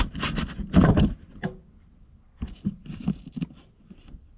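Handling noise: a burst of rustling and knocking for about the first second and a half, then scattered light clicks and taps.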